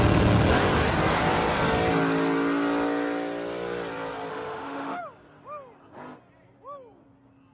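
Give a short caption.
Drag-race cars running down the strip at full throttle.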